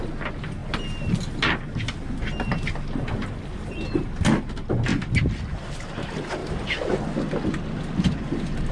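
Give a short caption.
Steady low hum of a boat idling on calm water, broken by several sharp knocks and splashes as a cast net with its lead weights is gathered and thrown for herring.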